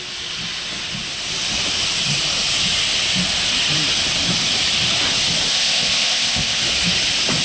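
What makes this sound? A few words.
steam locomotive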